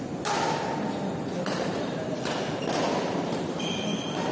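Badminton rackets hitting a shuttlecock in a rally: four sharp hits within about two and a half seconds, the first the loudest, each echoing in a large hall.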